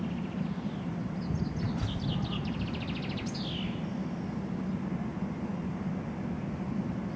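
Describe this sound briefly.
Four-engine jet airliner passing low overhead, a steady low engine rumble.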